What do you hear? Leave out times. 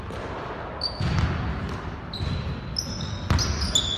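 Basketball dribbled on a hardwood gym floor.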